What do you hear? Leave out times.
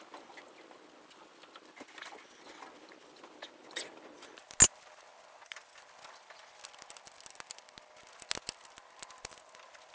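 Three-leg puller on a crankshaft pulley being worked.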